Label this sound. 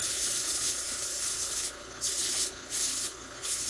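air blower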